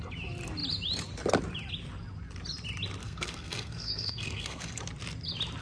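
Small songbirds chirping repeatedly over a steady low outdoor rumble, with one brief louder sound just under one and a half seconds in.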